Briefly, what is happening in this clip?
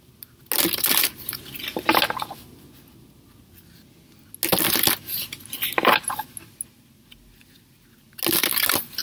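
Tarot cards being shuffled by hand.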